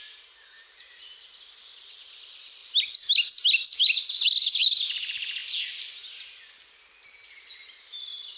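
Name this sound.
bird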